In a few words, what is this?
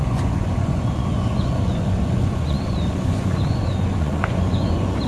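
hum and bird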